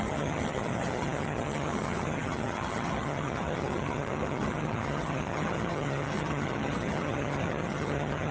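Military helicopter rotor and turbine noise: a steady, loud rush with a low hum underneath.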